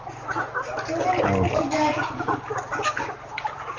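A flock of caged ready-to-lay hens clucking softly, with scattered light clicks.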